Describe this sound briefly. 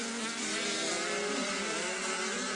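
Several 85cc two-stroke racing motorcycles at full throttle on a grasstrack oval, their engines rising and falling in pitch as the riders accelerate, back off and slide through the bends.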